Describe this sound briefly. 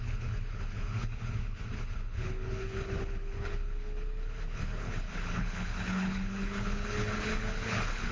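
Ferrari F430's V8 at speed on a track, heard under heavy wind rush on a camera mounted outside on the front wing.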